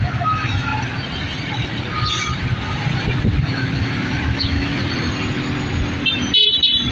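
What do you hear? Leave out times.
Busy street traffic at an intersection: motorcycles, motorized tricycles and jeepneys running and passing, with occasional horn toots.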